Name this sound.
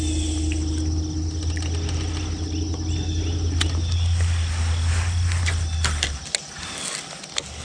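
trolling motor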